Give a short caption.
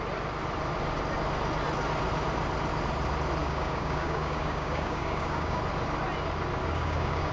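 A motor vehicle's engine running steadily, with the chatter of a walking crowd.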